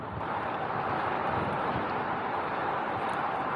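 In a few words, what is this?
wind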